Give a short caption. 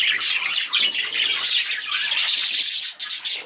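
A flock of budgerigars and other small parrots calling without a break, a dense high-pitched chatter.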